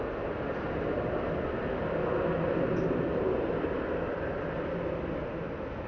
Smoking Area
Aéroport dOrly - Paris
Attente dans la zone fumeur avant le départ pour Berlin